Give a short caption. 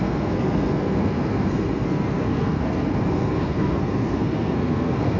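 Boeing 737-800 on final approach, heard inside the passenger cabin: a steady low roar of its CFM56 turbofan engines and rushing air.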